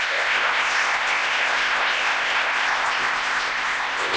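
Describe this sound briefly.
Audience applauding.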